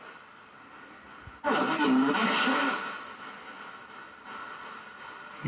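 Low hiss. About one and a half seconds in, a garbled, unclear voice rises for about two seconds and then fades. The investigator takes it for a spirit response saying something about "you should".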